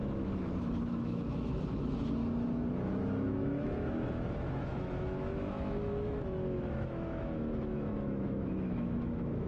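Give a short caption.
A Pro Truck race truck's engine, heard from inside the cockpit at racing speed.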